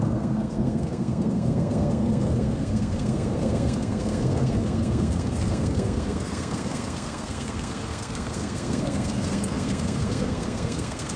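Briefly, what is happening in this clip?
Heavy rain falling while thunder rumbles without a break.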